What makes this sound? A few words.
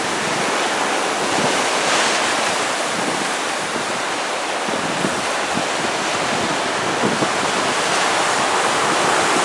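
ocean waves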